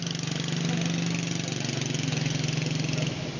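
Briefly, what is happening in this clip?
Small quad bike's engine running steadily at low throttle as it is ridden, with a fast even pulsing.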